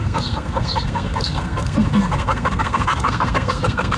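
Dog panting close to the microphone in quick, rhythmic breaths that grow louder about halfway through.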